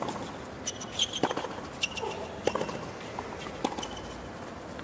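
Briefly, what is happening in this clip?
Tennis stadium crowd hushed between points: a low murmur with scattered clicks and short high chirps.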